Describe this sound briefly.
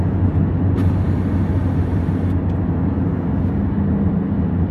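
Steady road noise heard inside a moving car's cabin: engine and tyre drone.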